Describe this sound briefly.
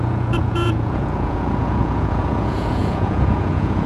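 A Royal Enfield Himalayan's single-cylinder engine running steadily at road speed under wind rush on the microphone.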